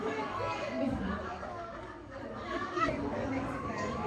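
Chatter of a group of children and teenagers talking over one another.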